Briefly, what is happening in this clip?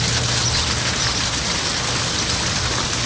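Outdoor fountain jet splashing steadily into a stone-filled basin, with a low hum underneath that drops out and comes back several times.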